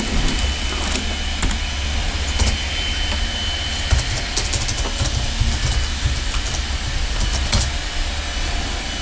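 A few scattered light clicks and taps of hands working at a desk, over a steady low rumble. The loudest click comes near the end.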